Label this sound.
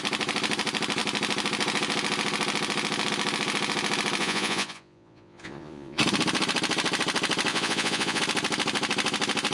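impact wrench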